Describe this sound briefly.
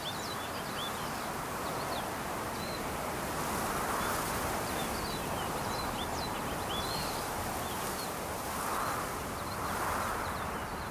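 Small birds giving many short, high chirps throughout, over a steady rush of wind that swells a few times.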